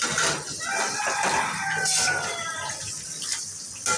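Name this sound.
rooster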